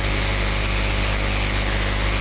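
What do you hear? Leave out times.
Steady electrical mains hum with hiss, the background noise of the narrator's recording setup.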